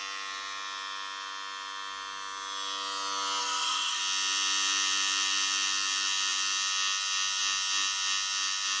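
Electric hair clippers running steadily while cutting a buzz cut. The buzz grows louder and brighter about three and a half seconds in.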